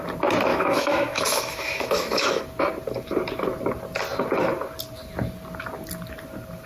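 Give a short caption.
A person chewing a mouthful of burger.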